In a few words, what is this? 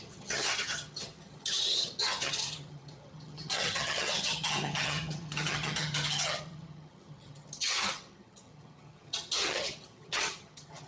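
packing tape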